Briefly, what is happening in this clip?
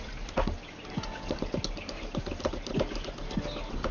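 Small screwdriver turning a screw into the metal shell of an airsoft AEG Version 2 gearbox: irregular small clicks and scrapes of the tip and screw.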